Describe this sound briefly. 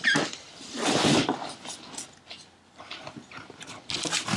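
A cat scrabbling and moving about on cardboard and a wooden floor.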